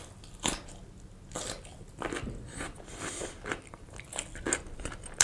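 Close-miked eating: crisp crunching and wet chewing of a pickled gherkin, many sharp crackly snaps in quick succession, with a bite into a large sausage near the end.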